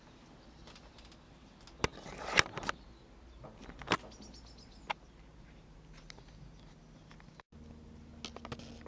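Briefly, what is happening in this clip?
A steady low hum with faint bird chirps.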